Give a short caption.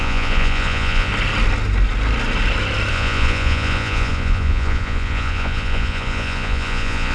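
2003 Polaris Sportsman 500 HO 6x6 ATV's single-cylinder engine running as the machine is ridden, the throttle rising and falling.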